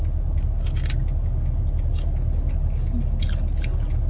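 Steady low rumble of a car idling, heard from inside the cabin, with a fast, regular light ticking over it. A few louder short crunches come from chewing a bite of firm green fruit.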